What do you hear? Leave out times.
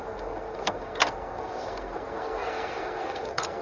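A few sharp metallic clicks from keys and the trunk latch as a patrol car's trunk is unlocked and lifted open.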